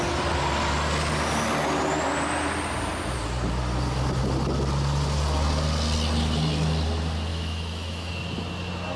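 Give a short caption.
Heavy diesel trucks driving past in a slow convoy, their engines running loud and deep, the engine note shifting up and down in pitch.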